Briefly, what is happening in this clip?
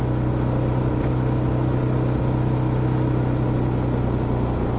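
A vehicle's engine running at fairly steady revs while driving, with road noise underneath.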